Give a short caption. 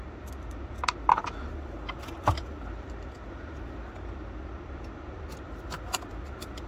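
Small metal clicks and clinks from reassembling an antique percussion pistol by hand.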